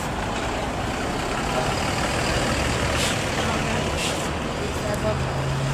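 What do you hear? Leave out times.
Mercedes-Benz Citaro city bus engine running as the bus pulls past and drives away, over steady street traffic noise.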